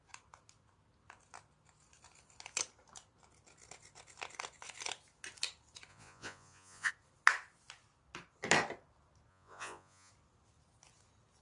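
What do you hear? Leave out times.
Slime mixed with eyeshadow being worked by hand: irregular sticky crackles, pops and squelches.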